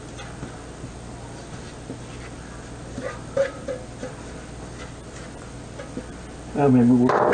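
Rubber spatula scraping batter from a stainless mixing bowl into a cast iron skillet: faint soft scrapes and light taps. A man's voice starts about a second before the end.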